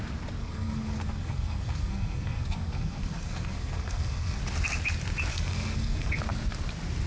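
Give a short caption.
Puppies giving short, high squeaks and whimpers.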